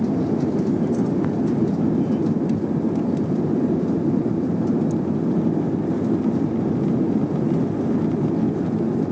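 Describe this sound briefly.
Airbus A320 cabin noise during the climb after takeoff: the jet engines and rushing air make a constant low rumble that stays level throughout.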